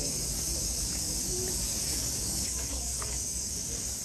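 A steady high-pitched drone of insects over a low rumble, with a few faint ticks scattered through it.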